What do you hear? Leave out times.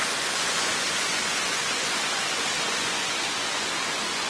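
Fountain water rushing steadily as it cascades down stepped tiers and splashes into the pool.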